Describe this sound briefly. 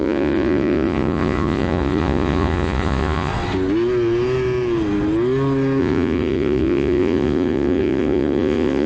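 Suzuki AX 100 two-stroke single-cylinder engine racing at full throttle. Its pitch drops and climbs again several times.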